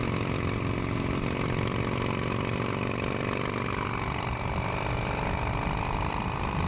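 Electric drill running steadily while drilling out a steel fork stop. Its pitch drops about halfway through, then it runs on at a steady higher tone.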